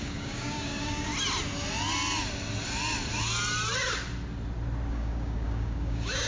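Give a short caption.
GEPRC CineLog 35 cinewhoop's brushless motors and ducted props whining, the pitch repeatedly swooping up and down as the throttle is worked, over a steady low rumble.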